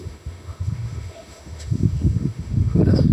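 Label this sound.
birds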